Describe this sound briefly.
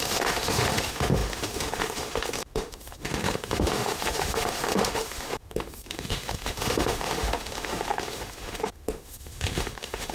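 Gym chalk crushed in bare hands: crunchy, dusty crumbling with a sharp snap now and then as pieces break.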